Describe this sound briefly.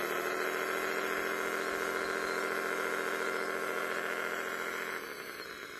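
Radio-controlled wheel loader's motors whining steadily.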